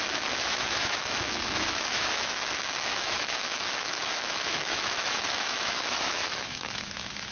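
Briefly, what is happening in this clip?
Heavy rain pelting a creek's water surface: a dense, steady hiss.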